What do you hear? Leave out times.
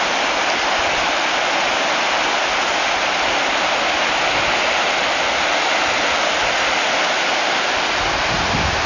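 Shallow mountain stream rushing over flat rock ledges and small cascades.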